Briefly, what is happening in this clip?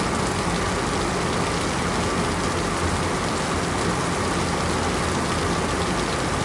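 Heavy rain falling, a steady dense hiss without let-up.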